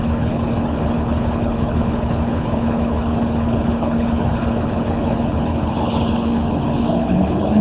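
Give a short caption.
Interior sound of a 2008 NABI 45C transit bus with a Cummins Westport ISL G natural-gas engine and Allison B400R transmission: a steady low engine note.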